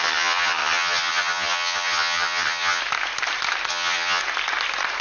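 Audience applauding: many hands clapping in a dense, irregular patter, loudest right at the start and then settling to a steady level.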